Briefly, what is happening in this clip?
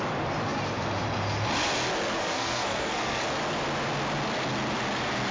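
Monster truck engine revving and running hard across the dirt, over a constant din from the stadium.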